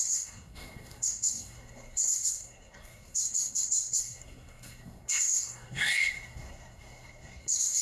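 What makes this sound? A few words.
parrot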